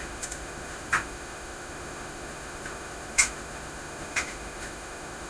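A handful of short, scattered clicks and taps from the camera being handled to set its zoom, the loudest about three seconds in, over a steady faint hum.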